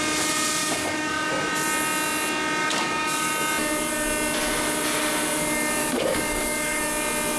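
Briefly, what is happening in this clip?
Heavy hydraulic factory machine running with a steady hum of several tones and a few sharp knocks.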